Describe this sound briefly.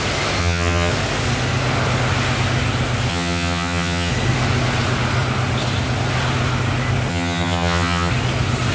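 Electric radio-controlled touring cars racing, their high-pitched motor whines rising and falling as they pass, over a steady hiss of tyre and track noise.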